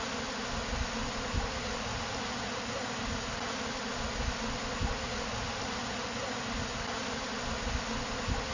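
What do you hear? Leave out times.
A large mass of honeybees, vacuumed up into a screened bee-vac box, buzzing in a steady, dense hum.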